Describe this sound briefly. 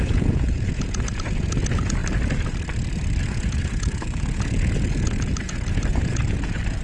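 Mountain bike riding down a dirt trail: wind rumbling over the microphone along with the tyres on the ground, with small clicks and rattles throughout.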